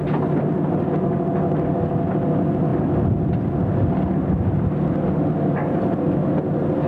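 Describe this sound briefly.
Fishing boat's engine running steadily, mixed with a constant rush of wind and sea.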